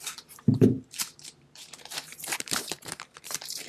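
A foil trading-card booster pack being torn open and crinkled: a run of crisp, crackling tears and rustles. A short voice sound comes about a second in.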